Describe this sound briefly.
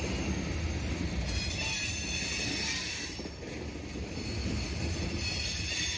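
Slow-rolling freight train's covered hoppers and autorack car passing close by: a steady rumble of steel wheels on the rails.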